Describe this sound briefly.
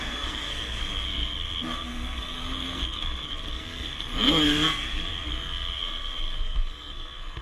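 Dirt bike engine being ridden, its pitch rising and falling with the throttle.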